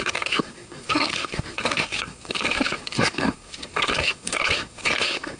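Long slicing knife sawing back and forth through a smoked beef brisket's crusty pepper bark, crunching in short repeated strokes with brief pauses between slices.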